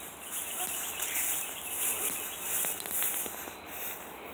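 Outdoor ambience with a steady high-pitched insect chorus, and a few sharp clicks about one, two and three seconds in.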